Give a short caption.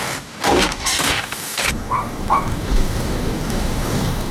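A bicycle rolling over dry fallen leaves on a street, with crackling and rustling.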